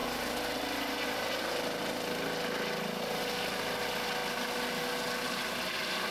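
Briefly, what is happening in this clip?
Eurocopter EC135 helicopter lifting off and climbing away overhead: the loud, steady chop of its main rotor over the running of its twin turbine engines.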